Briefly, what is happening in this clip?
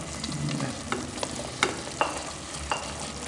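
Chunks of chicken, cabanossi sausage and beef being pushed off a bowl with a spoon into a hot aluminium pot of carapulcra, with a steady sizzle from the pot.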